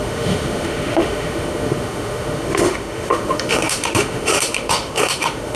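Sharp clicks and taps of small metal hand tools handled at a soldering bench: one tap about a second in, then a louder click near the middle followed by a quick, irregular run of clicks.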